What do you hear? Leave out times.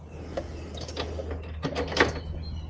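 Hands refitting the boat's bow receiver bar and its lock: a few scattered light clicks and knocks of metal parts being handled.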